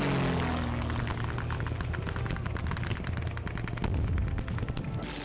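A low-flying propeller aircraft's engine passing overhead, its pitch falling as it goes by, over continuous rifle and machine-gun fire, with a loud blast about three and a half seconds in.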